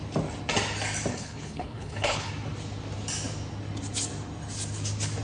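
Soft rustles and light knocks of hands working and stretching soft somsa dough on a table, the rustles coming about once a second, over a steady low hum.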